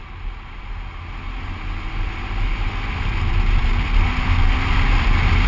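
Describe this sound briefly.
Sidecar motorcycle riding at speed.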